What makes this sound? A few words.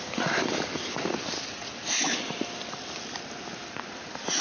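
dog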